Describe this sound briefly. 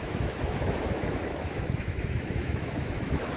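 Small surf waves breaking and washing up a sandy beach, the rush of water swelling and easing in surges, with wind on the microphone.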